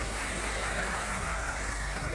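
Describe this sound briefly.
Road traffic: a vehicle passing close by.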